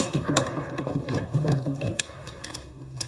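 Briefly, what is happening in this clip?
Rust and scale being scrubbed off a corroded steel pipe union on a convector radiator element, in irregular scraping strokes.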